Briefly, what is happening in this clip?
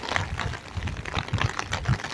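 Rain pattering on an umbrella overhead, a dense, steady crackle of drops.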